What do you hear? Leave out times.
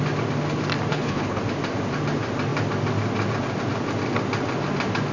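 A pet rat gnawing a hard dog biscuit: small irregular clicks and crunches, over a steady low hum.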